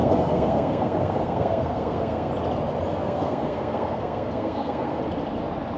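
Street traffic: a passing vehicle's low rumble slowly fading away, with a few faint bird chirps.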